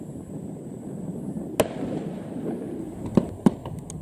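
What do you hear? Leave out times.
Aerial firework shells bursting.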